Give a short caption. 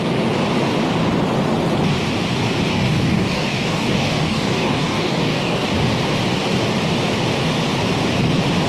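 Moorland stream in spate after heavy rain: brown floodwater rushing steadily and loudly over rock slabs and small waterfalls.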